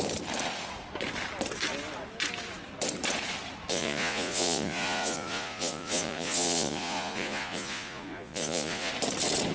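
Short bursts of blank automatic fire from a British Army L7 general purpose machine gun, about seven bursts with brief gaps, mixed with shots from the other prone soldiers' rifles.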